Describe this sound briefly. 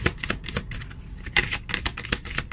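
A deck of new, somewhat stiff matte-finish oracle cards being shuffled by hand.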